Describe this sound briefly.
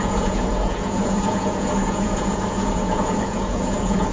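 Aquarium water running and splashing steadily, as from a tank's filter or bubbler, with a steady hum beneath it.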